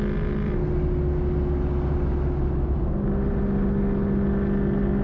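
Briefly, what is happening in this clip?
Straight-piped Ford Mustang GT's 4.6-litre V8 droning steadily at highway cruise. Its pitch steps and creeps up and down a little several times as the throttle and speed change.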